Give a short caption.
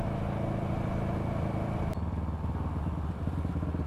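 Kawasaki ER-6n's parallel-twin engine running under way.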